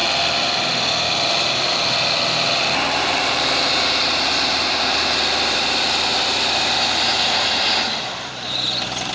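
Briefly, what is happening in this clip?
Massey Ferguson 260 tractor's three-cylinder diesel engine running hard under heavy load while hauling an overloaded sugarcane trolley. The sound is continuous.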